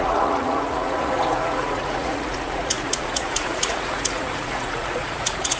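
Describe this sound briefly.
Fishing reel clicking in irregular runs of sharp ticks while a hooked steelhead is being played, over the hiss of river water.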